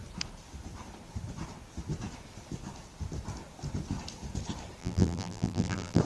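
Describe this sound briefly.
Horse's hoofbeats at a canter on the soft sand footing of an indoor riding arena.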